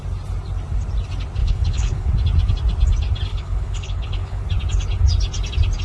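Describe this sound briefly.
Outdoor wildlife calls.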